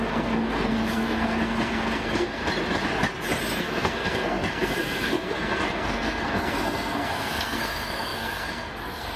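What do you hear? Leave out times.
DM62 diesel locomotive's two-stroke V12 diesel running under load, growing steadily louder as it approaches.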